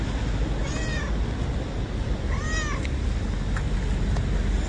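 Tortoiseshell cat meowing twice, two short calls about a second and a half apart, a hungry stray's begging for food. Beneath them runs a steady low rumble.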